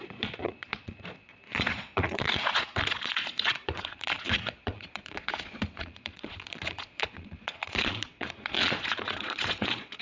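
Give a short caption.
Plastic courier mailer being handled, crumpled and torn open by hand.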